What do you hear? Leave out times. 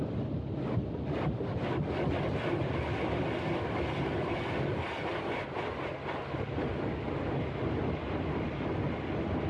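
Jets of water from an automatic car wash spraying and drumming on the car's glass and body, heard from inside the car as a loud, steady rush with a fast, uneven patter.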